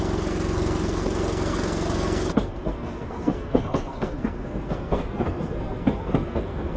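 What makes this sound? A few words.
train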